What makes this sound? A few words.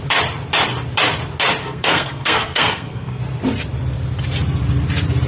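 hammer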